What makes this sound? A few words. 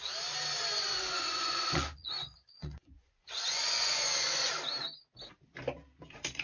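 drill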